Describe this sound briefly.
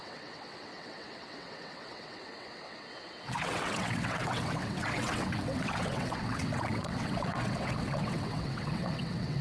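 Pontiac 6000 LE engine idling just after starting.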